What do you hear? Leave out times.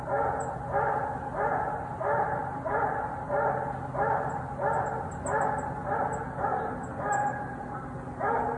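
A hound barking at an animal it has treed.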